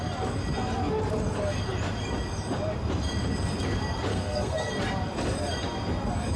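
Cedar Point and Lake Erie Railroad's narrow-gauge train cars running over the track: a steady rumble with a thin high wheel squeal, and sharp rail-joint clicks now and then.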